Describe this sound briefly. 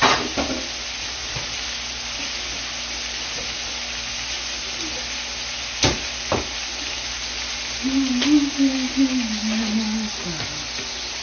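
Tomatoes and peppers sizzling steadily in oil in a frying pan.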